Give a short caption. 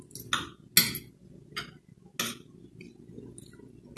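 Metal spoon and fork clinking and scraping against a ceramic plate while eating, in a series of irregular clinks.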